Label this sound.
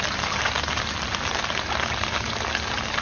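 rain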